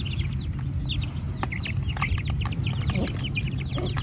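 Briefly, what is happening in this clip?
Aseel chicks peeping: many short, high chirps, each sliding down in pitch, coming thick and fast as they feed, over a steady low hum.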